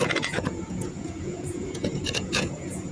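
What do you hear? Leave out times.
Metal parts of an old gun clicking and tapping as they are handled and fitted into its wooden stock, with a handful of sharper clicks among softer handling sounds.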